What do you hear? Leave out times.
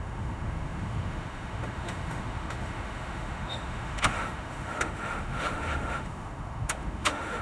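Chevrolet 305 V8 of an old front-end loader being cranked on the starter for a cold start, after five months standing in −5 °C weather.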